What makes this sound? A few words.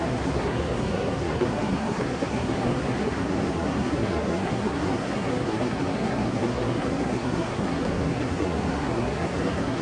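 noise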